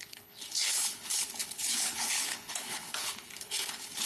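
Hook-and-loop straps being pulled open from around the aluminium frame tubes of a paramotor: two loud ripping sounds about a second apart, with smaller clicks and rustling between them.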